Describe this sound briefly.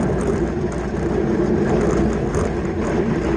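Track bicycle ridden at racing speed: a steady rolling whir from the tyres and drivetrain over a constant rushing noise.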